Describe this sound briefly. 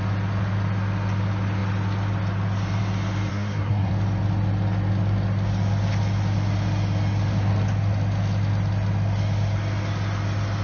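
An engine running steadily at low revs with a constant low hum.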